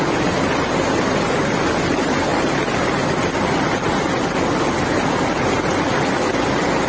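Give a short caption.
Fast-flowing floodwater rushing and churning through a street: a loud, steady rushing noise.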